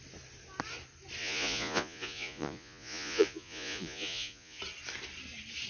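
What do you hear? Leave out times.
Rustling and scraping of crumbly compost and soil as dark fertilizer is scattered by hand into a planting hole, with a few sharp knocks from handling and some faint voice sounds.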